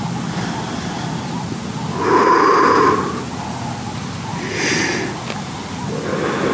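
A person breathing heavily close to the microphone: one loud breath about two and a half seconds in, then two softer breaths near five seconds and near the end.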